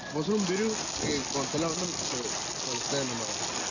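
A voice over a steady hiss of spraying water.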